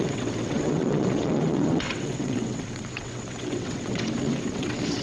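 Playing cards being dealt and handled on a table: a low rustle with a few light, sharp slaps as cards land.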